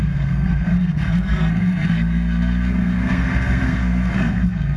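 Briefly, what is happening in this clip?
Polaris RZR XP 1000 side-by-side's parallel-twin engine running hard under racing throttle, its pitch rising and falling again and again as it revs up and backs off.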